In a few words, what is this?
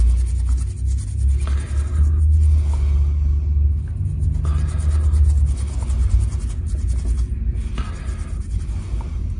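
scouring pad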